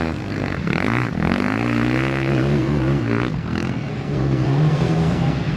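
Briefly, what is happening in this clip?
Motocross bike engines on a race track, revving up and down over and over.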